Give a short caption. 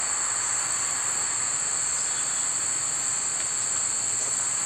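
Steady outdoor chorus of singing insects: a continuous high-pitched trill that holds unchanged.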